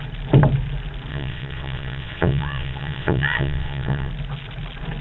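Outrigger racing canoe running under paddle: a steady low rush of water along the hull, broken by three sharp knocks of paddle strokes. Two short calls from a paddler come in the middle.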